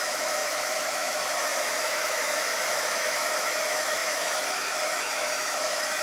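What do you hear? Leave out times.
A handheld craft heat gun blowing hot air in a steady whir with a faint steady hum, drying fresh paint on a wooden craft blank.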